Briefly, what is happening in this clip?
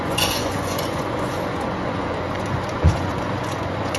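Water heating and boiling in a stainless steel pot on an induction cooktop, with scattered metal clicks and knocks as salt is shaken in and spaghetti is stirred with metal tongs against the pot.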